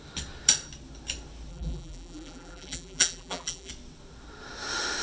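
Scattered light clicks and ticks of hands handling small tools and parts at a circular sock machine, with a short rustle near the end.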